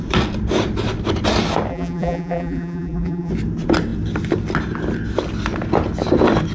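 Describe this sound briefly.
Small piece of wooden baseboard trim being handled and test-fitted at a door frame.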